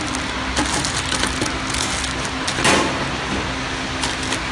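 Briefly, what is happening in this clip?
KT-250 flow-wrapping packing machine running steadily.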